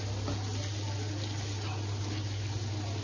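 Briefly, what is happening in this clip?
Chicken pieces and freshly added whipped yogurt sizzling in hot ghee in a pot, stirred with a wooden spoon, with a steady low hum underneath.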